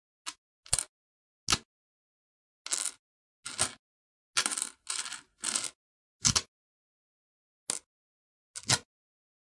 Münzen - Münze legen und aufheben, Steinboden
Putting down a coin onto a stone floor, picking up a coin from a stone floor
putting-down, picking-up, coin, field-recording, floor